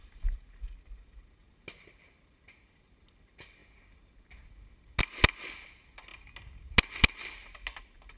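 Semi-automatic pistol fired in two quick pairs, four shots in all, the shots of each pair about a quarter second apart and the pairs nearly two seconds apart, each shot echoing briefly.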